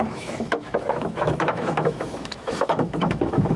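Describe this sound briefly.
Irregular run of clicks, clanks and knocks from metal parts and tools being handled on an old work truck.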